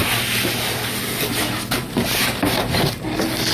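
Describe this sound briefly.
Cardboard laptop box and its foam packing inserts being handled.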